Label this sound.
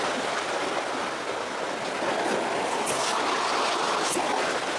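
wind and waves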